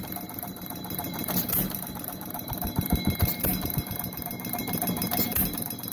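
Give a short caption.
5/16 scale model Root and Vandervoort vertical hit-and-miss engine running.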